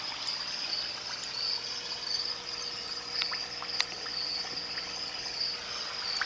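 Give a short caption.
Aquarium air-pump bubbler in a shallow gravel water dish, bubbling and ticking with scattered small pops over a faint pump hum. A continuous high-pitched trill runs steadily through it.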